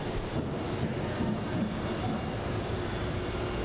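G scale model trains running on the layout: a loud, steady rumble with a faint even hum.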